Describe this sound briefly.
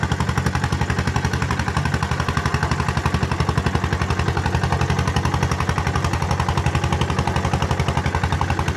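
Eicher 241 tractor's single-cylinder diesel engine working hard with a rapid, even chugging as it hauls a trailer through wet mud.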